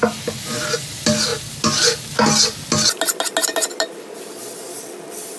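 A utensil scraping and clinking against a stainless steel mixing bowl as the last crepe batter is poured out onto a hot crepe pan, with a faint sizzle. The knocks stop about three seconds in and it goes very quiet.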